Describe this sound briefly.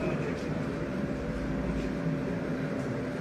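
Steady hum of woodworking machinery, a CNC wood lathe and its dust extraction unit running, with a few faint clicks.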